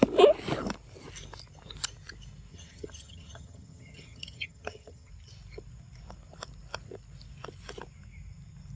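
Macaque biting and chewing soft ripe fruit close to the microphone: wet smacks and clicks of eating, with the loudest bite about half a second in and scattered clicks after it.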